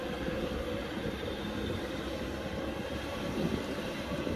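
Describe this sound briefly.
Kubota tractor's diesel engine running steadily while plowing.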